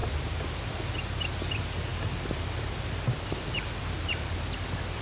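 Nest-box camera audio: a steady low electrical hum and hiss, with a few faint short chirps and a soft knock a little before the middle, as the tawny owl chicks shift in the box.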